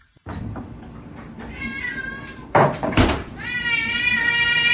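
Domestic cats meowing: a few short, wavering meows about two seconds in and two loud knocks, then one long, steady, drawn-out meow from about three and a half seconds on.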